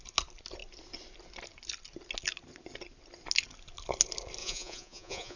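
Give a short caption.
Close-miked chewing and biting of chicken wings, with crunching and many irregular short clicks throughout.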